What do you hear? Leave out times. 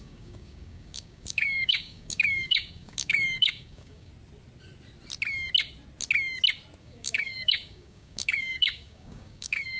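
Tailorbird (prenjak kepala merah) calling.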